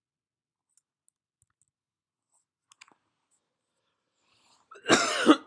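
A person coughing twice in quick succession about four and a half seconds in, loud against the room. A few faint computer-mouse clicks come before it.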